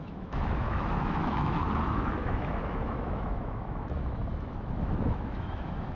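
Outdoor street noise with a low wind rumble on an action camera's microphone. Just under half a second in it jumps louder, with a rushing swell that peaks about one and a half seconds in and fades over the next two.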